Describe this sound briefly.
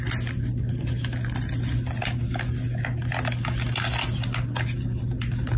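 A sheet of paper being folded and creased by hand: irregular crinkles, rustles and sharp little clicks, over a steady low hum.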